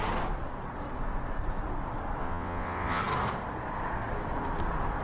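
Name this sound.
wind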